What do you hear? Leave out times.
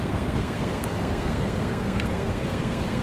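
Iceberg sea ambience: a steady, even rush of water, with a few faint high clicks scattered through.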